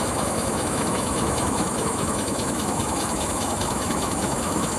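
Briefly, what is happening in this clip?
7¼-inch gauge Quarry Hunslet live-steam locomotive running and working up a gradient, heard from the footplate: exhaust beats and wheels clattering over the rail joints. A steady hiss of steam runs underneath, with the left-hand cylinder drain cock leaking slightly.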